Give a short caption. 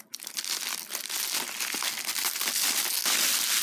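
Bubble wrap and a plastic bag crinkling as they are pulled open by hand.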